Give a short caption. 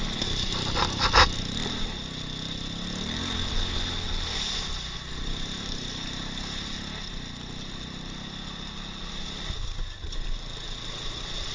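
Engine of a two-wheel-drive off-road motorcycle running while riding.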